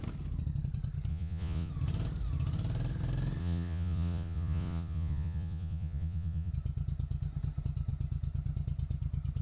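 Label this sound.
motorcycle engine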